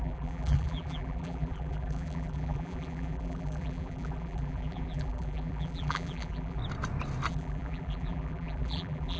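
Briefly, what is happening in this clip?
Mother hen clucking while her six-day-old chicks peep in short, high chirps scattered throughout.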